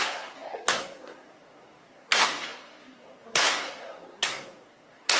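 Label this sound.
firework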